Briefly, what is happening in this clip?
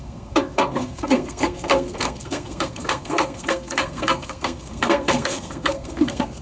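Screws being driven into the sheet-metal housing of an air-handler blower with a hand screwdriver. The clicking is rapid and uneven and comes in two long runs.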